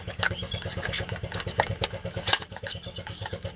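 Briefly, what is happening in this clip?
An engine running steadily with a fast, even pulse, under a few sharp clicks and taps from the cardboard mic box and its foam insert being handled.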